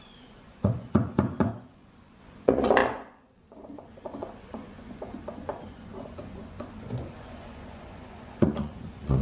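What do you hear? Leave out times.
Metal parts of a Pickering steam engine governor being handled and fitted together: scattered clinks and knocks.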